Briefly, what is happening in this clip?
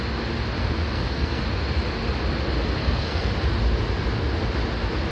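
Hankyu 1000 series electric train pulling out of the platform and gathering speed.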